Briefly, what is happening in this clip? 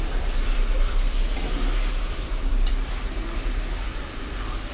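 Raw chicken pieces sizzling as they fry in masala and oil in an aluminium pressure cooker, being stirred with a metal spoon. The spoon clinks sharply against the pot a few times.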